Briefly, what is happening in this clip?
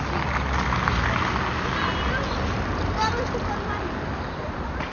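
City street ambience: a steady low rumble of traffic, with footsteps on the pavement and passers-by talking in the background.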